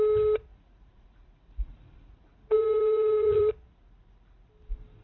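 Telephone ringback tone of an outgoing call ringing on the line: a single buzzy tone sounding for about a second, twice, about three seconds apart, with a short low knock between the rings.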